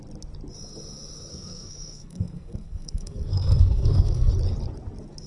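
Scuba diver's regulator breathing underwater. A hissing inhale comes through the regulator about half a second in and again near the end, with a loud low bubbling exhale of exhaust bubbles in between.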